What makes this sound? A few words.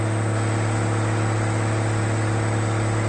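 tractor engine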